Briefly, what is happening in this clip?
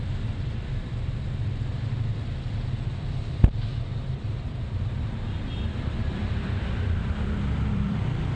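National F-EQ401 16-inch orbit ceiling fan running: a steady low motor hum with the rush of air from its spinning blades.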